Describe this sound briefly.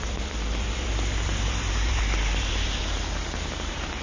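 Steady rain falling.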